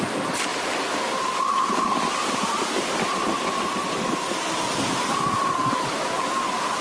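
Wind and rough sea around an aluminium sailboat in a storm: a steady rush of wind and breaking waves against the hull, with a high whistle wavering in pitch over it.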